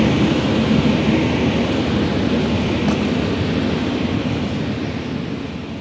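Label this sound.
wind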